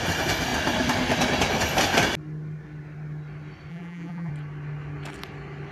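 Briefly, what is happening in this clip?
Locomotive-hauled passenger train passing close by.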